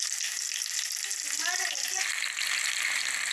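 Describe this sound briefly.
Batter-coated chicken pakoras deep-frying in hot oil in a kadai.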